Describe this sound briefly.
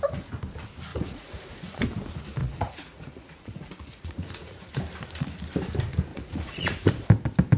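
Four-week-old puppies' paws pattering and scrabbling on a wooden floor.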